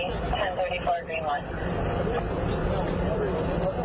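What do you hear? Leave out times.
Indistinct, muffled voices of several people talking over one another, too unclear to make out words, over a steady low rumble.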